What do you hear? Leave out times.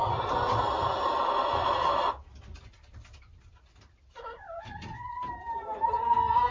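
Boris Brown hen calling.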